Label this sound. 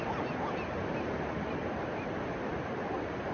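gull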